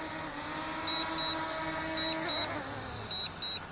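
DJI Mini 2 drone hovering close overhead, its propellers giving a steady whine, with pairs of short high beeps over it. Near the end the whine bends down in pitch and fades as the drone is landed in the hand.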